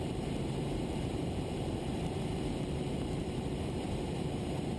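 Helicopter cabin noise in flight: the engine and rotor give a steady, loud drone with constant low hums running through it.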